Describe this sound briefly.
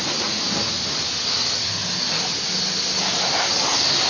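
High-pressure wand of a self-serve car wash spraying water onto a car's front end and the bay floor.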